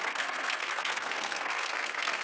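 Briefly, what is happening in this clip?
Crowd of guests applauding steadily: many hands clapping in a dense, even patter.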